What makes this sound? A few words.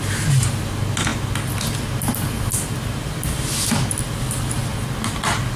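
screwdriver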